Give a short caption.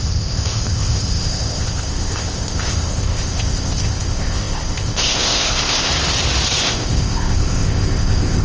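Forest ambience: a steady high drone of insects over a low rumble.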